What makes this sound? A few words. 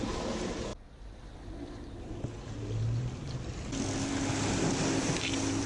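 engine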